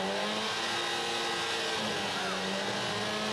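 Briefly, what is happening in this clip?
Group A race car's engine revving hard, its pitch climbing and falling again and again as the driver shifts and lifts through the cone chicanes.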